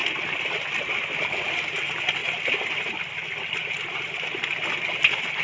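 Pangasius catfish packed into a drawn-in seine net thrashing at the water's surface: a continuous churning splash made of many small splashes, with one sharper splash about five seconds in.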